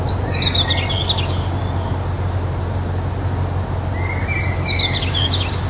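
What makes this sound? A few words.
bird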